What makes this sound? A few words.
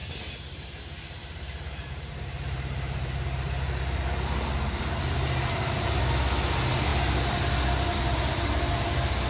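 coal train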